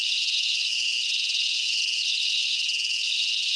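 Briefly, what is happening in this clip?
Insect chorus.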